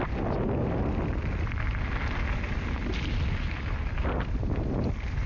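Rumble of wind buffeting an action camera's microphone and an e-mountain bike rattling over a steep, rough trail on a descent, with a few sharper knocks from the bumps.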